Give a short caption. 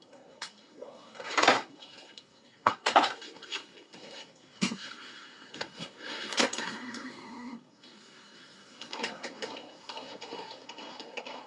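Scattered clicks and knocks of hand work on the motorcycle.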